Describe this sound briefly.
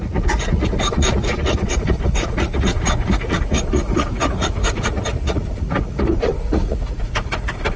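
Hand ratchet wrench clicking as nuts are worked loose in a car's engine bay, with scattered knocks of tool on metal.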